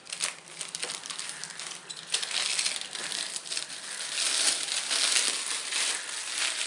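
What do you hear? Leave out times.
Clear plastic wrap crinkling and crackling as it is pulled off a drip coffee maker.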